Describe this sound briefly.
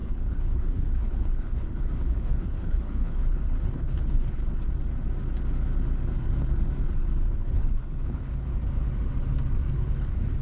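Motorhome driving slowly onto a car ferry: a steady low engine and rolling rumble.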